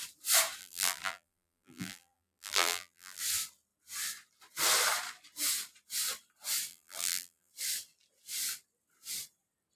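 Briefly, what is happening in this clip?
A long-bristled grass broom sweeping a dusty hard floor.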